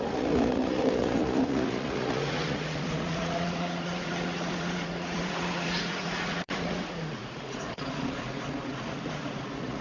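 Car engine heard from inside the cabin over road noise as the car drives: the engine note rises as it accelerates, holds steady, then drops to a lower pitch near the end.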